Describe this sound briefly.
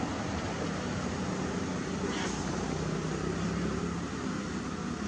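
Caterpillar 320D L long-reach excavator's six-cylinder diesel engine running steadily under working load as the machine digs and swings, its low note shifting a little from time to time.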